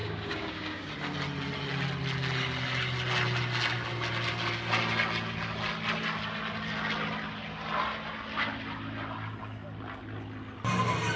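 Propeller airplane's piston engine running in flight as it passes, its pitch falling slowly; the sound steps up suddenly near the end.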